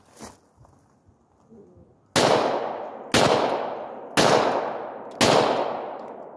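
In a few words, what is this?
pistol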